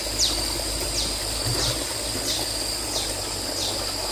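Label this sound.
insects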